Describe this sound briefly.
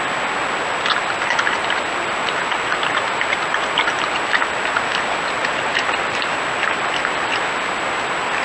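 European badger eating peanuts off paving slabs.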